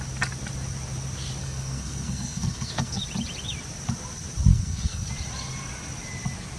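Outdoor garden ambience: a steady high-pitched insect drone, with a few short bird chirps about two and a half seconds in and some low bumps about four and a half seconds in.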